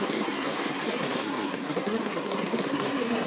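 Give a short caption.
Fireworks finale barrage: aerial shells bursting overhead in a rapid, unbroken string of bangs and crackles.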